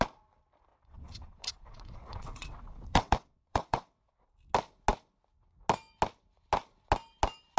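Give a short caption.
Open-division competition pistol firing rapid shots, mostly in quick pairs (double taps) with short pauses between strings as the shooter moves.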